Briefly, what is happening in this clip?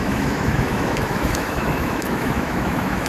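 Wind buffeting the phone's microphone over passing road traffic, with a few faint ticks.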